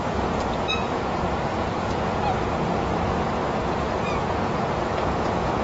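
A domestic cat making a few short, faint, high squeaks as it yawns awake, over a steady background hiss.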